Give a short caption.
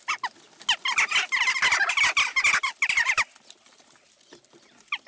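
A large flock of western jackdaws calling in dense, overlapping bursts as they squabble over food.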